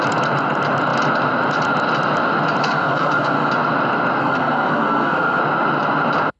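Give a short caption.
A high-rise building rattling and rumbling as an earthquake shakes it: a steady, loud rumble with a constant stream of rattling clicks.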